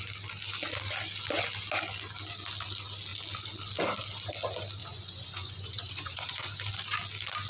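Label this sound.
wok frying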